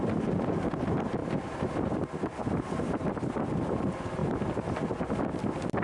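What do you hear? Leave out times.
Wind buffeting the microphone on the open deck of a ship at sea, a steady rush with constant irregular gusts.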